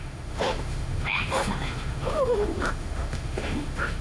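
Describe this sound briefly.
A dog panting in quick, soft breaths.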